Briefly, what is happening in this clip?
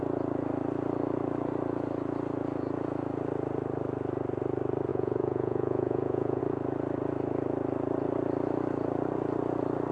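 Yamaha WR250R's single-cylinder four-stroke engine running steadily as the dirt bike ploughs through deep flood water, with water splashing up around the front wheel.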